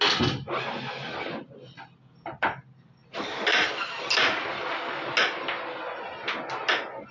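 Carrom striker flicked across a carrom board twice, about four seconds apart: each time it slides with a hiss and clacks sharply several times against the coins and the board's wooden rails.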